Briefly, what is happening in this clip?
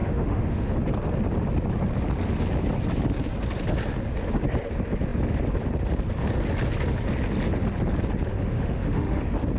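Wind rushing over the microphone of a camera worn by a mountain biker riding a dirt road, with the bike's tyres rumbling on the dirt underneath.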